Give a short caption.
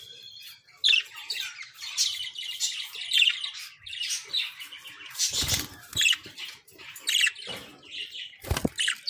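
Budgerigars chirping and chattering in quick, high calls.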